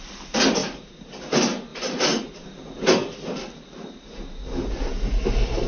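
A groundhog moving inside a wire cage live trap: four short, noisy bursts about a second apart. Fainter rustling follows, and a low rumble comes up about two thirds of the way in.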